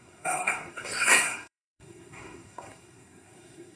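A utensil clattering and knocking against a cooking pot as tagliatelle is stirred into boiling water, loudest just over a second in and cut off suddenly; a few fainter knocks follow.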